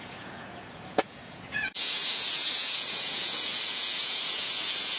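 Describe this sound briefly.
Pressure cooker on the fire venting steam.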